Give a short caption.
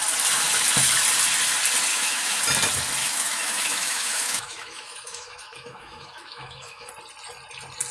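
Marinated pork ribs frying in hot oil in a stainless steel pot.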